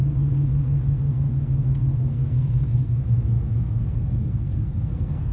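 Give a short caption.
Steady low rumble of a car driving on wet, slushy roads, engine and road noise heard from inside the cabin.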